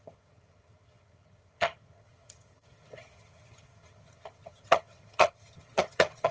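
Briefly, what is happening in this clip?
Flour and water being mixed and kneaded into dough by hand in a plastic bowl.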